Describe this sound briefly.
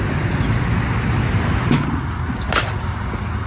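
Three pitch-and-hit cycles.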